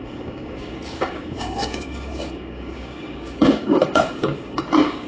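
Thermomix TM6 lid being lifted off the stainless mixing bowl and handled: a few faint clicks, then a quick run of sharp plastic-on-metal clacks and knocks about three and a half seconds in, the last one the loudest.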